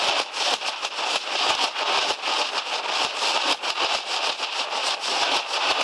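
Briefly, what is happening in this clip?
Nashik dhol ensemble: many large barrel dhols beaten together in a fast, unbroken rhythm. The strokes are dense and sharp, with a bright, crackling top.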